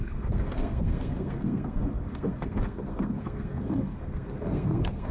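Wind buffeting the microphone over water lapping against a small aluminum boat's hull, with a few light knocks and slaps.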